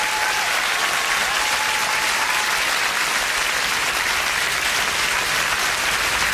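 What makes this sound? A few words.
crowd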